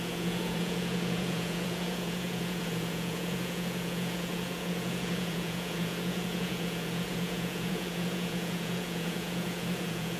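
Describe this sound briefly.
Steady hum of a powered-up Kia HC800 horizontal machining center: a constant low hum with a fan-like rushing noise over it.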